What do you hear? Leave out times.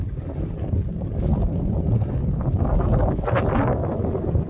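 Wind buffeting the microphone, a heavy low rumble.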